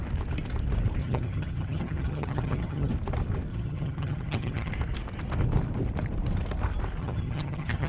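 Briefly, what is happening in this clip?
Mountain bike riding fast down a loose rocky trail: knobby tyres crunching over stones, with the bike clattering over the bumps in dense, irregular clicks. A steady low rumble of wind on the microphone runs underneath.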